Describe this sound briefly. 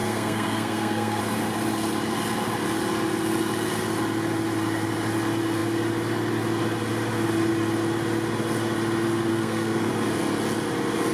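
Snowblower loaders' diesel engines and blowers running steadily at work.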